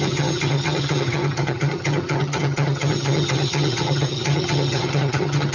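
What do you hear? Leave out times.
CNY portable embroidery machine stitching steadily: fast, even needle strokes over a constant motor hum. It is test-running after a repair, with no thread breaks.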